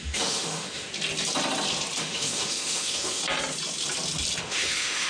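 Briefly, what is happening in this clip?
A string of short knocks and clatters.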